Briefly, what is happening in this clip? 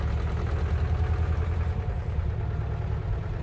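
Diesel engine of a Grove all-terrain mobile crane running steadily at low revs as the crane rolls slowly forward, the sound mostly low-pitched.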